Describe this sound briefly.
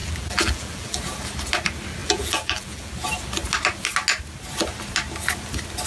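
Screwdriver turning a number 8-32 screw into a freshly tapped hole in a steel bar: a run of light, irregular metallic clicks and ticks as the bit and threads catch.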